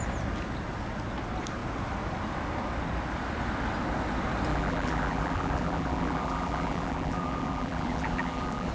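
Steady outdoor background noise with a low rumble, and faint herring gull calls. In the second half a faint tone beeps on and off.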